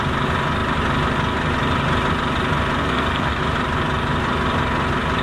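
Diesel engine of an Orion V transit bus idling steadily; the sound cuts off abruptly near the end.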